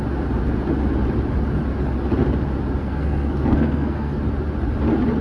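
Steady low road rumble heard from inside a car's cabin while driving on a wet, slushy road in falling snow: tyre and engine noise.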